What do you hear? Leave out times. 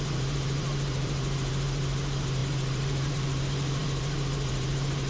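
Helicopter in flight: a loud, steady drone of engine and rotors with a constant low hum, unchanging throughout.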